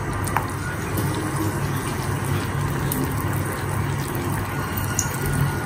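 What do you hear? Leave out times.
Potato chunks dropping into a stainless steel pot of water, with small splashes and plops, over a steady low hum.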